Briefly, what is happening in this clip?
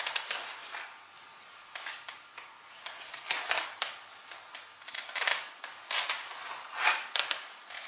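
Seat of an old swivel chair being turned by hand on its threaded metal spindle: quiet, irregular scraping and clicking in clusters with short pauses.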